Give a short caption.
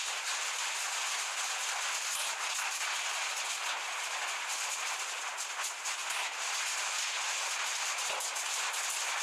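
Hailstorm: hailstones hitting hard surfaces in a dense clatter.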